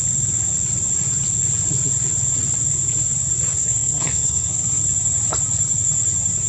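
Steady, high-pitched drone of insects over a low, even rumble, with a few faint ticks; the sound drops out for about half a second at the start.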